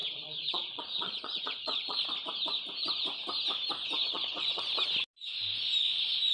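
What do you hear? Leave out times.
A dense chorus of hundreds of day-old broiler chicks peeping, with many short, high, falling cheeps overlapping continuously.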